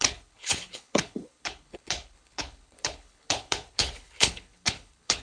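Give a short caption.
Home-made percussion played on household objects.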